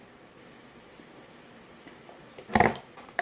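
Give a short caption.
A person drinking a thick green smoothie: mostly quiet, with a few faint small clicks.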